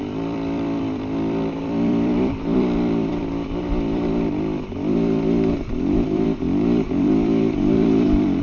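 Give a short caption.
2017 Yamaha WR250F's single-cylinder four-stroke engine running under the rider, its revs rising and falling with the throttle as the dirt bike rides a rough trail.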